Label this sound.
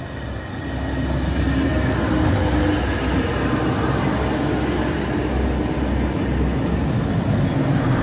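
diesel train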